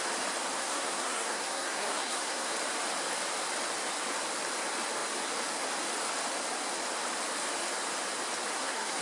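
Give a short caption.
Mountain stream rushing and splashing over rocks in shallow rapids, a steady, unbroken rush of water.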